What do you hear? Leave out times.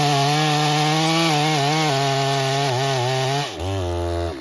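Two-stroke chainsaw cutting into the base of a thick tree trunk at full throttle, its engine note sagging and climbing back again and again as the bar bogs in the wood and is eased through the cut.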